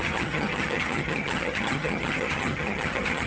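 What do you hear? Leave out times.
Old tugboat's slow-turning diesel engine, about 60 horsepower at 250 rpm, running steadily with an even mechanical beat.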